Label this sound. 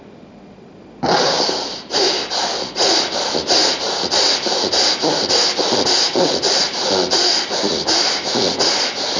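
breathing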